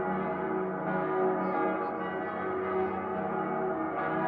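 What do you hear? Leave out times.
Salzburg Cathedral's bells ringing in full peal: several swinging bells sounding together in a dense, continuous overlap of strokes.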